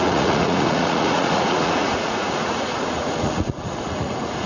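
Surf washing onto a sandy beach, a steady rush of breaking waves mixed with wind buffeting the microphone.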